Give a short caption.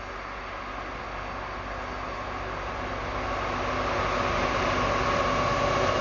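Freight train passing: the locomotive's engine grows louder as it approaches.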